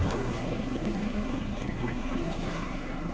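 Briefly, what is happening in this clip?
Wind and sea noise around a small open boat on the water.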